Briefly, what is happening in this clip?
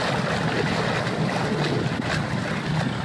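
Steady hum of an outboard motor running slowly, mixed with water splashing and wind on the microphone, with a few sharp clicks.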